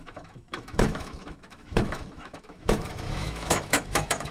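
An auto-rickshaw being started by pulling its floor starter lever: a sharp clunk about once a second, three times. A little past three seconds in, the engine catches and settles into a low, steady idle, with a few more quick clatters over it.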